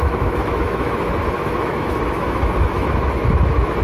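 A steady mechanical hum with faint steady tones, under irregular low thumps that come in a cluster near the end.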